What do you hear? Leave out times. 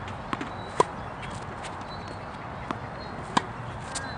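Tennis balls hit with rackets and bouncing on a hard court during a backhand rally: several sharp pops.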